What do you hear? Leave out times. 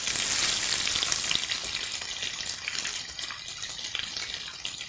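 Stuffed tinda (round gourds) sizzling in about half a cup of hot oil in a non-stick kadhai as they are lifted out after frying on both sides.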